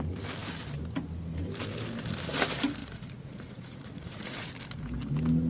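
Clear plastic bag crinkling around a car door speaker as it is handled, with scattered small clicks and rustles. A low steady hum comes in near the end.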